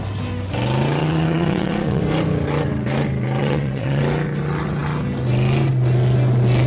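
Ford F-100 pickup's engine revving hard in long, held pulls, pitch rising then falling back, stepping up again near the end, as the truck spins its rear wheels in mud.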